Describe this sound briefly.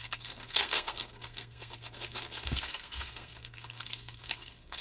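Foil wrappers of NBA Hoops trading-card packs crinkling and crackling in the hands as the packs are torn open and the cards handled, in irregular rustles.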